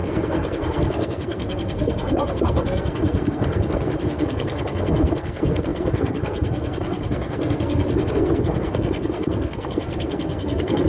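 Fishing boat's engine running steadily, with a few faint knocks about midway.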